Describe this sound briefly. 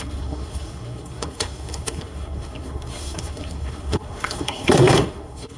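Slip-joint pliers squeezing a self-tensioning spring hose clamp and sliding it along a rubber coolant hose.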